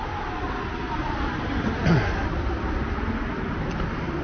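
Road traffic on a city street: a steady rumble of passing cars, with a brief louder swell and a short falling tone about two seconds in.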